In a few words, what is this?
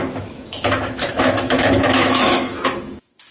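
range hood filter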